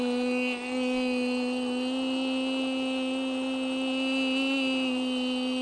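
A woman humming one long, steady low note with a slight waver. It breaks off briefly about half a second in and then carries on. The humming is wordless, sung along to her surroundings.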